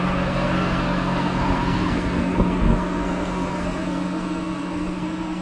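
A steady mechanical hum from a running motor, with a constant low drone and a rushing noise over it.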